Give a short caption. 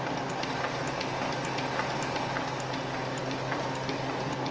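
Pocket-envelope making machine with a peel-and-seal tape unit running steadily: a dense mechanical clatter of rollers and folding parts over a steady low hum, with sharp ticks repeating at an even pace.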